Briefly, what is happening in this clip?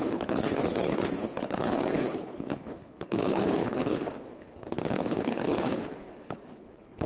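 Daylight fireworks exploding overhead.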